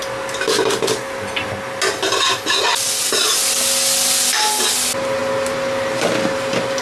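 Cumin seeds sizzling in hot oil in a steel kadai for a dal tadka, with a spoon clinking and knocking against the pan and spice jars. About two and a half seconds in, the sizzle flares into a dense hiss for around two seconds, then stops abruptly.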